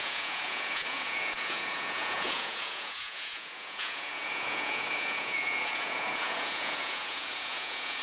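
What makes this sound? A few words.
rolling mill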